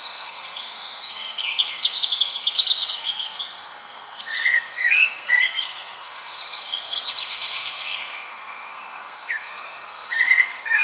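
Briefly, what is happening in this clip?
Several songbirds chirping and trilling over a steady outdoor hiss.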